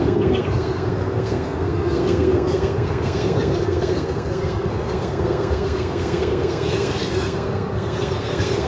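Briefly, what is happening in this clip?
Birds chirping and calling over and over, over a steady low hum.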